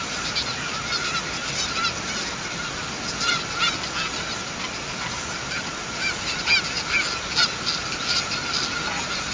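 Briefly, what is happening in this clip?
Snow geese honking.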